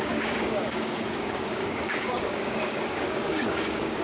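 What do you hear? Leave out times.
Wire-mesh welding machine running in a workshop.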